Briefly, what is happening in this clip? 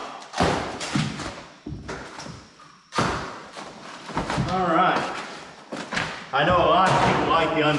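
Plastic wrap and cardboard packaging being cut and torn off boxed car-lift parts.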